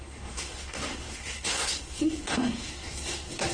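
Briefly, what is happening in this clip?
Red paper-wrapped firecrackers being handled and pressed together into a bundle: irregular rustles and light taps.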